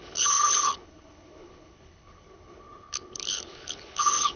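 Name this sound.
fishing reel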